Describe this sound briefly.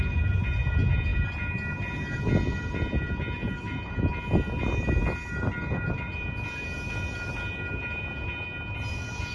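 Double-stack container train rolling past at trackside: a steady low rumble of steel wheels on rail with irregular clicks and knocks from the wheels over the track. A steady high-pitched tone rings above it.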